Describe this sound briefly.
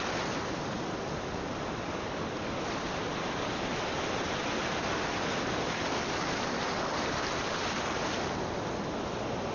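Ocean surf.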